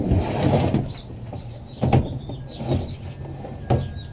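Handling noise of gear and a hard plastic carrying case being opened: a rustle at the start, then a few sharp knocks and clicks about two, three and four seconds in.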